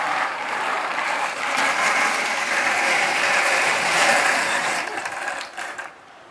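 Skateboard wheels rolling over rough asphalt: a steady gritty, rattling rumble that stops abruptly about six seconds in.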